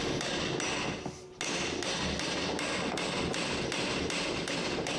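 Hammer driving a metal wedge into the end of a wooden hatchet handle seated in the head's eye: quick, even taps about three a second, with a short pause about a second in.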